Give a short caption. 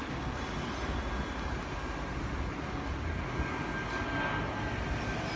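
Airbus A330-200F freighter's Rolls-Royce Trent 700 jet engines passing overhead: a steady low rumble with a faint high whine.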